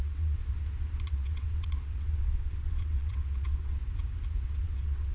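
Hedgehog eating from a metal bowl: small irregular clicks and crunches of chewing, over a steady low hum.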